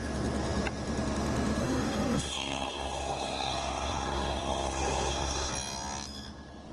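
Table saw fitted with a quarter-inch dado blade, running and cutting a groove for a drawer bottom along a plywood drawer part; the sound thickens and brightens while the blade is in the wood, about two and a half seconds in, then falls away sharply near the end.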